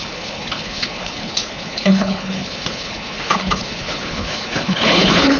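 Handling noise from a telescoping tripod being extended by hand: scattered clicks and knocks from its leg tubes and clamps, with a longer scraping rustle about five seconds in.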